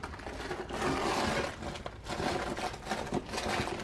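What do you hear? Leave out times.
Rummaging through a purse: things inside and the bag's material rustle and crinkle in irregular bursts.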